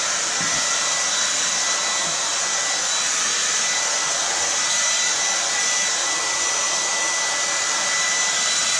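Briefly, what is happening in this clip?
Handheld hair dryer running steadily, a rush of air with a steady high whine, blowing on a wet cat's fur to dry it after a bath.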